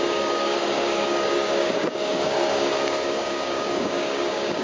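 Footplate of Bulleid Battle of Britain class light Pacific steam locomotive 34067 Tangmere: a steady hiss of steam with a few steady tones running under it.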